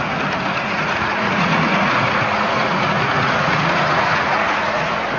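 Model railway train, a London Midland Class 350 electric unit, running along the track: a steady whirr from its small motor and wheels on the rails, a little louder from about one and a half seconds in.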